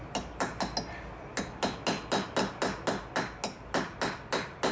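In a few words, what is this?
hammer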